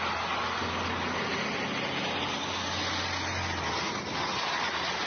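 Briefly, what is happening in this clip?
Street traffic: cars and trucks passing with their engines running.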